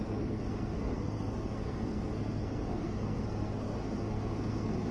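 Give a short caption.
Vehicle cruising at a steady speed on a highway: a steady low engine hum with road and tyre noise, unchanging throughout.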